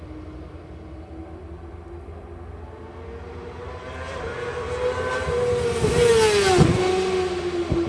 West Kingsdown, UK - World Superbikes 2002 ... Qual(contd)
World Superbikes 2002 ... Qual(contd) ... one point stereo mic to minidisk ...